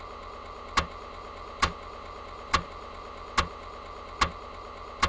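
Commodore Amiga floppy disk drive clicking, one sharp click a little under every second over a steady hiss from the drive.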